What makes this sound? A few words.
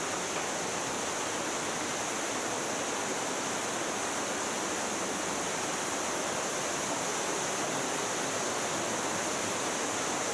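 stream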